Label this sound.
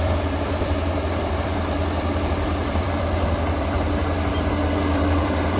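bulldozer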